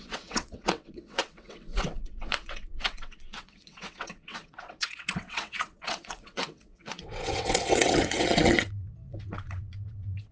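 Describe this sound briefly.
Close-miked chewing of raw squid and vegetables: wet, sticky mouth clicks and smacks with crunchy bites.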